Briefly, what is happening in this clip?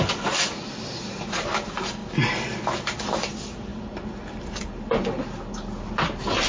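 Scattered quiet clicks, taps and rustles of small craft supplies being handled while looking for eyelets.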